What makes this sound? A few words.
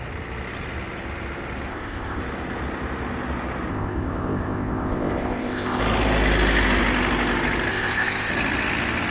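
freight train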